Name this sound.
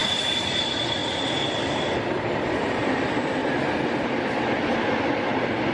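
freight train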